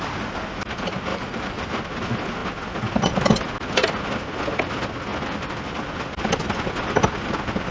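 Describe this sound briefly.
Clicks and knocks of metal parts and hand tools being handled.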